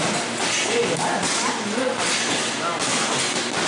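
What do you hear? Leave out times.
Kicks and punches landing on handheld Thai kick pads and focus mitts: irregular sharp slaps and thuds, some in quick clusters, with voices in the background.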